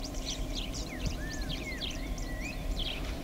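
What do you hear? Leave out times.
Bush birds chirping and calling throughout, many short high notes with a few whistled glides, over a steady low hum and rumble.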